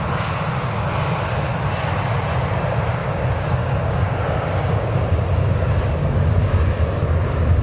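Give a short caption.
The twin Rolls-Royce Trent 700 turbofans of an Airbus A330-200 spooling up to takeoff thrust.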